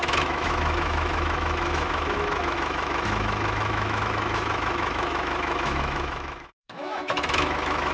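Tractor engine running steadily, cutting out for a moment about three-quarters of the way through and then running on.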